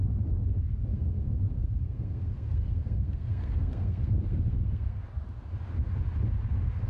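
Wind buffeting an outdoor camcorder microphone: a steady low rumble that eases briefly about two-thirds of the way through.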